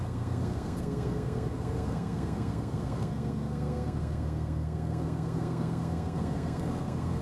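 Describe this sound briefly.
Hankyu Bus No. 383, a diesel non-step city bus, running.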